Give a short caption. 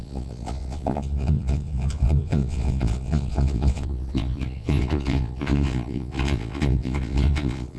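Irregular clicks and knocks of metal parts being handled and fitted as an amplifier's heatsink and circuit board go into its sheet-metal chassis, with a screwdriver at work.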